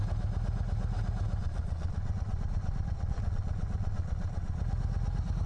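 Yamaha V-Star 1300's V-twin engine idling steadily, an even low pulse.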